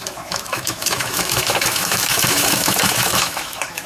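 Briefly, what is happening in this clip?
Rooted Chinese elm and serissa cuttings being pulled apart by hand from a clump of potting soil: crackling and rustling of crumbling soil, tearing roots and brushing leaves.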